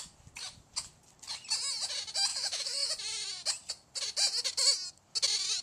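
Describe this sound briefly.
Squeaky rubber ball toy squeaking over and over as a dog chomps on it: rapid runs of high squeals broken by short pauses.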